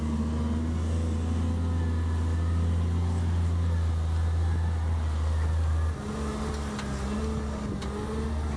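Heavy diesel farm machinery running steadily, with a deep low hum that drops off suddenly about five and a half seconds in, leaving a lighter engine note.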